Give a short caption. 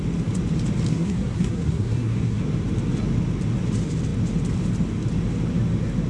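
Steady cabin noise inside a Boeing 737-800 in flight, heard over the wing: the even, low drone of its CFM56 engines and the airflow, with a few faint clicks.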